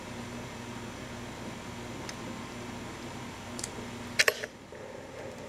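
Room tone with a steady low hum and a few short faint clicks, the loudest about four and a half seconds in.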